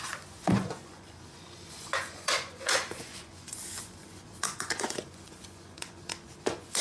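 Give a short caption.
Toys and small objects being handled and set down on a tabletop: an uneven string of clicks and knocks, with a few louder knocks.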